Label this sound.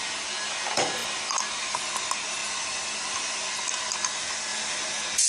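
sanding sponge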